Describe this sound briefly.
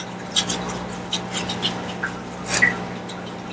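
Light scattered rustles and clicks of gloved hands handling a seedling and its plastic net pot, over a steady low hum.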